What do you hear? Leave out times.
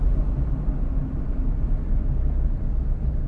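Steady low rumble of a moving car's engine and tyres, heard from inside the cabin, with a few brief swishes along the way.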